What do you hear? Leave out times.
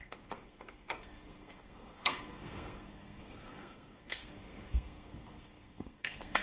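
Metal hand tools and a socket clinking and knocking irregularly against steel parts while a bolt is worked into a motorcycle frame's swingarm pivot.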